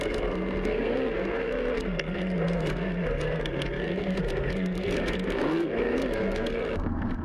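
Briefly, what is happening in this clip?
Enduro dirt-bike engine heard from the bike itself, its pitch rising and falling as the throttle opens and closes.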